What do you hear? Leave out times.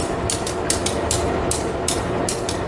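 Long freight train rolling past close by.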